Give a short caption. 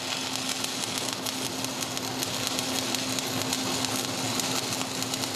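Stick (arc) welding on a steel plate: the arc crackles and sizzles steadily as the electrode burns, with a steady low hum underneath.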